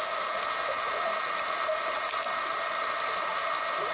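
Steady underwater hum with hiss, with a couple of faint clicks about two and a half seconds in.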